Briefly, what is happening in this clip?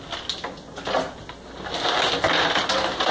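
Ice cubes clinking and rattling as they are tipped from a plastic bucket into a sink's water bath.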